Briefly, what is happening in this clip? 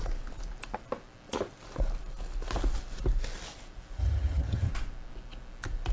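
Hands handling a shrink-wrapped cardboard hobby box of trading cards: plastic wrap crinkling and tearing, with scattered light clicks and taps of the box.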